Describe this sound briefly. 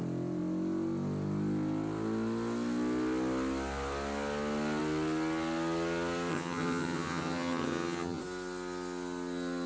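Yamaha Y15ZR's 150 cc single-cylinder four-stroke with a cut-down stock exhaust, run on a Dynojet chassis dyno.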